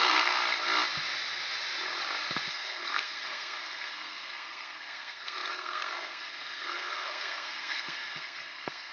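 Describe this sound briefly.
Motocross bike engine running hard over a dirt track, heard from on board. It revs up and down.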